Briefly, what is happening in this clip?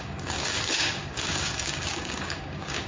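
Irregular crunching and crumpling clicks as something is crushed and worked by hand.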